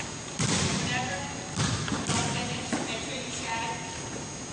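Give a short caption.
Volleyballs being played and bouncing on a hardwood gym floor: about a dozen sharp smacks at irregular intervals, each ringing on in the echoing hall.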